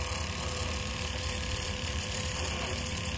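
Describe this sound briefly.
Remote-control 6x6 truck's electric motor and two-speed gearbox running as it drives, a steady mechanical whine with rattling of the gears and drivetrain.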